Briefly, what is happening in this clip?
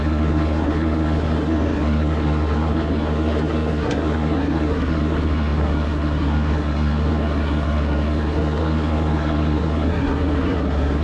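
Heavy earthmoving machine's diesel engine running steadily, a constant low drone with an even stack of engine tones that holds without revving up or down.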